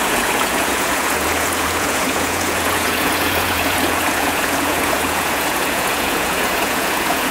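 A forest stream running with a steady rush of flowing water.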